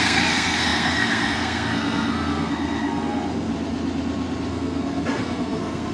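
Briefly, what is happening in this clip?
Kotoden 600-series electric train, a former Nagoya subway car, standing at a platform with a steady low electrical hum.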